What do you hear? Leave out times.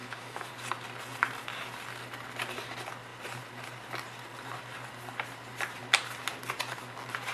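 A sheet of origami paper being folded and creased by hand: scattered faint rustles and crisp little crackles as the folds are pressed, over a steady low hum.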